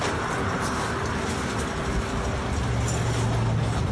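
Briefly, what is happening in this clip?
Chile roaster running: a steady roar with a constant motor hum.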